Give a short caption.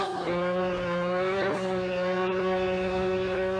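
Ford Mustang engine held at high revs while the rear tires spin and squeal through a burnout and donuts.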